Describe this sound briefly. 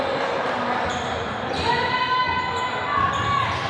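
Live basketball game sound in a large gym: the ball bouncing on the court and short high-pitched sneaker squeaks, with players and coaches calling out, all echoing in the hall.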